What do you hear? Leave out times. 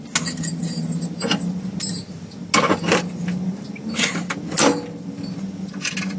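Irregular light clinks and taps of small hard objects, like metal parts being handled, over a faint low steady hum.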